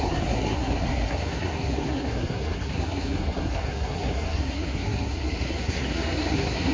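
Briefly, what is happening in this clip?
Union Pacific double-stack freight train rolling steadily past, a continuous rumble of wagons and wheels on the rails, over the steady hum of the stopped Amtrak locomotives idling.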